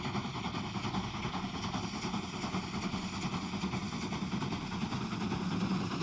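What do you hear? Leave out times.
DB class 050 2-10-0 steam locomotive No. 050-411 working its train up a steep climb.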